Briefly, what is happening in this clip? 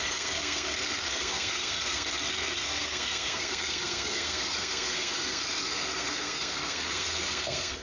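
Water running steadily from a tap during a shower clean.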